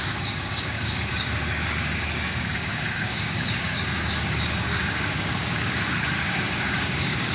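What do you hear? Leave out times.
Diesel locomotive hauling an express passenger train, its engine running under power as the train approaches.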